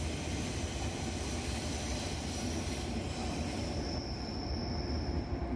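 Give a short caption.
Berlin S-Bahn train running along an elevated viaduct.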